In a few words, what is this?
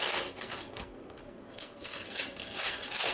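card pack wrapper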